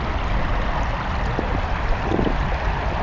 still poem, Drava, Slovenia - river, gravel, slow steps
Starše, Slovenia, 15 November 2015